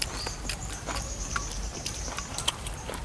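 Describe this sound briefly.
Scattered light clicks and taps of chopsticks and bowls during a meal, irregular and unevenly spaced.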